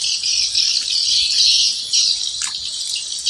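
Insects chirring in a high, pulsing chorus that swells and drops every half second or so. A single short falling note cuts across it about two seconds in.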